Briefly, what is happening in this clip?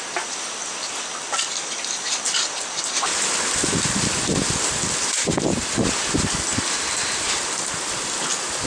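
Scattered sharp knocks and clatters.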